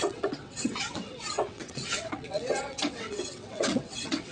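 A large knife cutting fish into pieces on a round wooden chopping block: irregular knocks and taps of the blade on the wood, with voices in the background.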